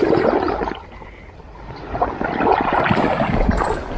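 Wading steps sloshing through shallow creek water, with a pause of about a second partway through.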